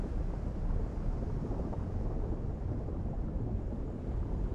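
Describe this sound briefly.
Ocean surf meeting lava: a loud, steady, deep rumbling roar with a rough, crackling grain and little high hiss.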